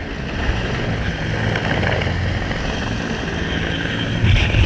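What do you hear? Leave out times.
Coast guard rescue helicopter hovering low overhead: steady rotor noise mixed with the rush of its downwash and heavy wind buffeting the microphone.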